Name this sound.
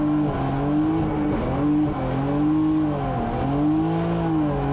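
car engine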